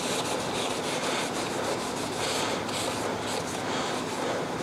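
Paper towels rubbing over the main bearings and caps of a Ford Model T engine block: a steady scratchy wiping made of many quick strokes, cleaning them up after the bearing fit.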